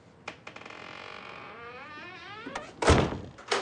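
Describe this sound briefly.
Wooden door creaking as it swings, a long creak falling in pitch.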